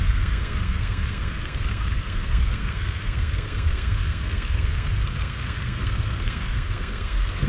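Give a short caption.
Steady rain falling: an even hiss with a low rumble beneath it.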